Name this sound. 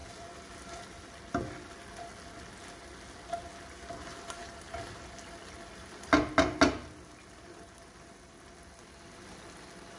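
frying pan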